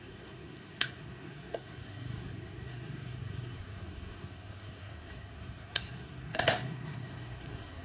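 Scissors snipping plastic drinking straws: sharp clicks, two a little over half a second in and a louder cluster around five and a half to six and a half seconds in, over a steady low hum.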